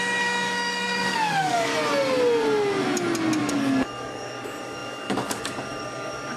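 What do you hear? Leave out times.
Motor of a laser-cutter setup spinning up with a rising whine, running steadily at a high pitch.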